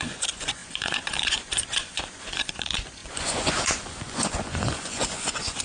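Light, irregular plastic clicks and taps from a photoelectric smoke detector head being handled, its cover being pushed to snap it back into place.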